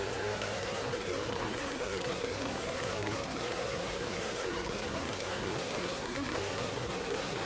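Motorcycle engine heard from the rider's seat while riding at speed, its pitch climbing slowly and dipping briefly at gear changes about half a second in and again about three and a half seconds in, over heavy wind noise.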